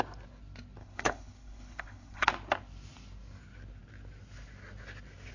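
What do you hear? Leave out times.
Fingers handling a cardboard phone box and its insert tray: a handful of sharp taps and clicks with light scraping.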